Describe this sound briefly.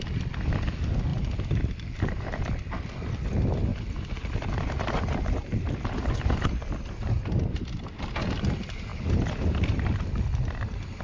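Mountain bike rattling and clattering as it rides down a rough, rocky dirt singletrack: a steady run of knocks and clicks from the tyres and frame over stones, over a low rumble.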